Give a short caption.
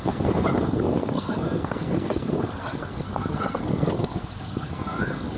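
Canada geese honking: many short calls overlapping and repeating, over loud low background noise.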